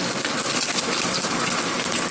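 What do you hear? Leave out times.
Bacon strips frying in hot fat in a frying pan: a steady sizzle thick with many small crackling pops.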